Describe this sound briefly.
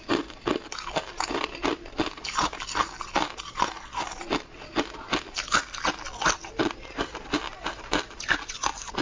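Hard ice cubes being bitten and chewed, a dense, unbroken run of sharp crunches and cracks as the ice breaks between the teeth.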